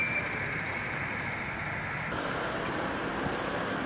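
City street ambience: steady traffic noise, with a short high beep just after the start. The background changes abruptly about two seconds in.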